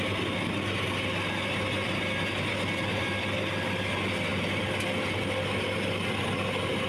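Engine of a rice combine harvester running steadily, a loud unbroken hum.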